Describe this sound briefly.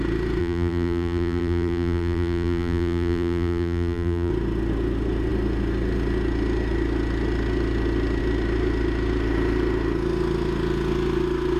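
Drain jetting machine's engine-driven pump running steadily at a constant pitch while pipes are jetted, a low engine drone with a thin high whine over it.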